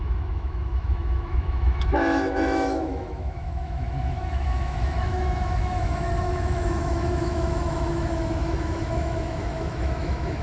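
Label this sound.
train horn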